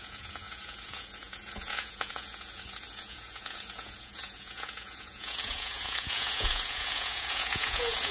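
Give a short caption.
Raw chicken pieces sizzling in hot oil in a cast-iron skillet, a steady frying hiss.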